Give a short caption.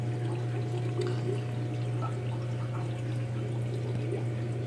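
Aquarium filtration running: a steady pouring, trickling water sound over a constant low hum.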